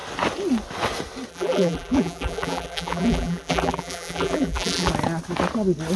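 Footsteps and the hard tip of a trekking pole clicking irregularly on a dirt trail, under a person's quiet, indistinct voice.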